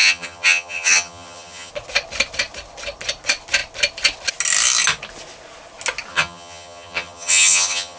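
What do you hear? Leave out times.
Socket ratchet clicking as it winds a threaded crank-puller tight, drawing a Vespa PX crankshaft into its main bearing. It starts with fast, light clicking.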